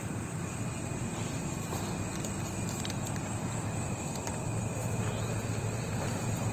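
A steady chorus of night insects, crickets among them, with a single sharp click about four and a half seconds in.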